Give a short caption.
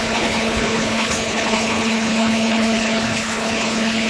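Horizontal cardboard baler running: a steady machine hum with a constant drone under an even noisy wash.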